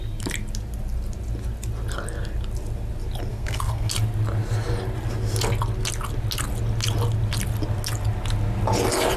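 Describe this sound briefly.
Close-miked eating sounds: a person chewing and biting.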